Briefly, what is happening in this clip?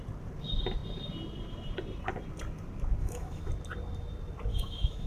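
A person chewing a mouthful of fried rice eaten by hand, with scattered small mouth clicks.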